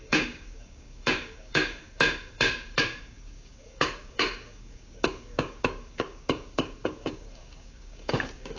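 A wooden baton striking the spine of a knife driven into a red sumac stick, splitting it: about twenty sharp knocks, loud and well spaced through the first half, then lighter, quicker taps, with one last knock near the end.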